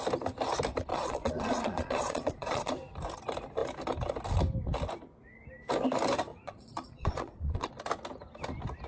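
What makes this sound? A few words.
metal tools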